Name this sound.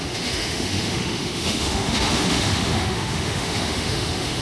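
ocean waves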